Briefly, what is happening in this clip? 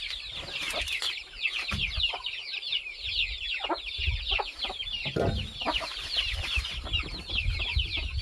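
Fresh green ears of corn being husked by hand: the leafy husks tear and rustle in sharp, irregular bursts.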